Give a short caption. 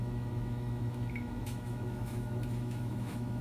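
A steady low hum with a few faint ticks and short chirps over it.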